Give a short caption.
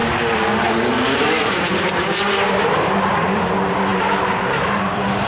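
Drift cars sliding through a corner in tandem, their engines revving up and down hard under tyres that skid and squeal.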